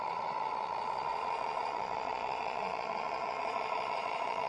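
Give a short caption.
Recorded truck-engine sound from a radio-controlled scale truck's sound module, a steady diesel drone with fixed pitch. It changes abruptly a couple of times.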